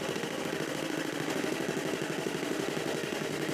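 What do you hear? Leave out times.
Single-cylinder flathead Briggs & Stratton engine running steadily on test, with its valve freed of a carbon chunk that had stuck it and cost it compression.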